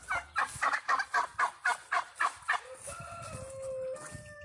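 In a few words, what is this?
turkey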